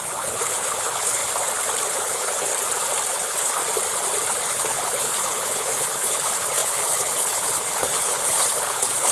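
Shallow river water rushing steadily over stones and through a gold-prospecting sluice box.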